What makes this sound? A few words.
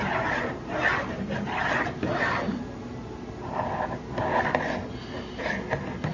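scraping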